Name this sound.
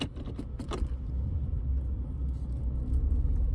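car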